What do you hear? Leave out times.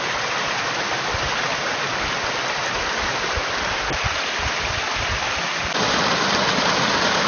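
Small moorland stream splashing steadily over rocks in a little waterfall into a pool.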